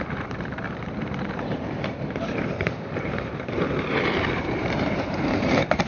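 Steady outdoor street noise, with a cluster of sharp clicks near the end.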